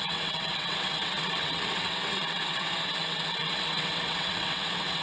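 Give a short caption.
Hexacopter's six electric motors and propellers whining steadily, a stack of tones that waver slightly in pitch, heard up close through the craft's own onboard camera.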